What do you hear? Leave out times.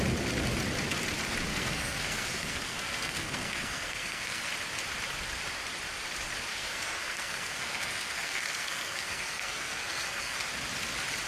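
Steady rain with rolls of thunder.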